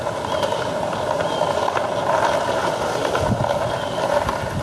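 Skateboard wheels rolling on a concrete street, a steady rolling hiss that grows louder as the board nears, with a few sharp clicks along the way.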